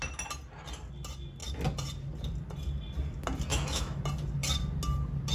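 A flat metal spatula scrapes and clinks against the inside of a dry metal kadhai as it stirs poppy seeds, cloves and black peppercorns being dry-roasted without oil. It is a quick run of scrapes and taps that starts a moment in.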